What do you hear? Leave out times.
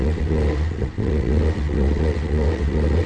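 Rear Vauxhall C20LET 2.0-litre turbocharged four-cylinder engine running just after firing up, held on a little throttle.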